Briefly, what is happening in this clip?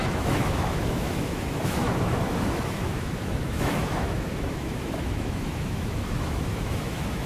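Thunderstorm.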